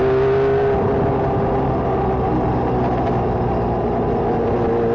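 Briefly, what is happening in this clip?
Yamaha R6's inline-four engine under way.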